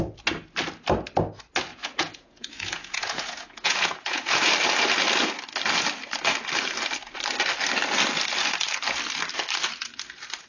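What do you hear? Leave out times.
Plastic candy wrappers crinkling and tearing as they are handled and opened by hand.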